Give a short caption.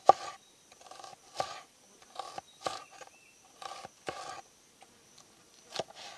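Steel cleaver chopping onion on a wooden cutting board.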